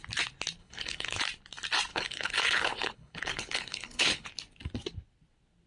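Match Attax trading-card pack being torn open by hand: the wrapper crinkles and rips in short, irregular tears. The sound cuts off suddenly about five seconds in.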